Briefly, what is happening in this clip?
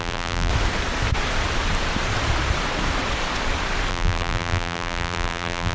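Mountain creek water running over stones, a steady rushing noise.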